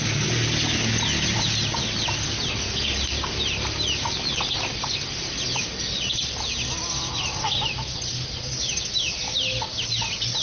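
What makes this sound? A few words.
rooster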